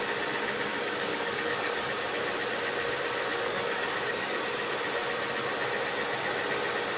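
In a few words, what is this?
milling machine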